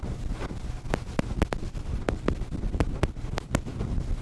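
Small aluminium boat running at speed across choppy water: the hull slaps against the chop in many sharp, uneven knocks, about three a second, over a steady low outboard drone and wind buffeting the microphone.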